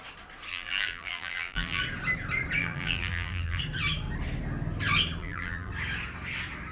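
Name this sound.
myna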